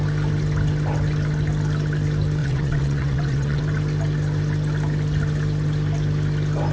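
Water trickling and splashing into a garden koi pond, under a steady low hum.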